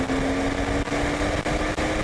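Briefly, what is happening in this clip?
BMW 340i's B58 turbocharged inline six, exhaust and intake together.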